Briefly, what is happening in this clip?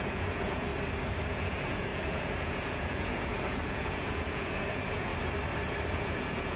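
Steady low mechanical rumble with a faint steady hum, from heavy military THAAD missile launcher trucks running by a cargo plane.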